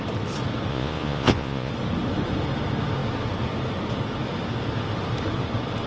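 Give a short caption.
Steady low hum of a running air conditioner and generator. A few sharp clicks and knocks of small things being handled and set down on a counter.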